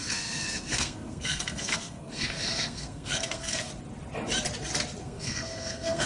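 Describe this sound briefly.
LEGO robot's small electric motors whirring in short bursts, with clicking as it turns the faces of a Rubik's cube; some whirs sweep up and down in pitch.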